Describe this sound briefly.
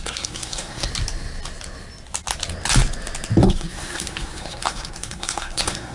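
Foil wrapper of a Panini Prizm football card pack crinkling and crackling faintly as gloved hands tear it open.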